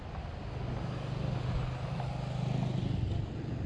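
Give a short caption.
Street traffic.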